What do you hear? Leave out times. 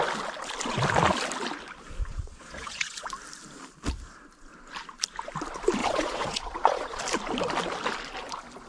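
Kayak paddle strokes through calm water.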